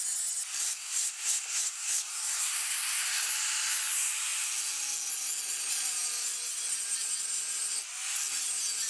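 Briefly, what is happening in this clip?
Electric angle grinder with an abrasive disc grinding a steel blank, a harsh steady grinding noise over the motor's whine, which rises and falls in pitch as the disc is pressed into the metal. The sound breaks off briefly a couple of times and carries straight on.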